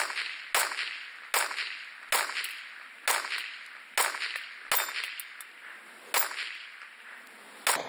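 Gen 4 Glock 17 9mm pistol with a Lone Wolf threaded stainless barrel, fired without a suppressor: nine shots in slow, uneven succession, roughly a second apart, each followed by a short echo. The pistol cycles every round without a stoppage.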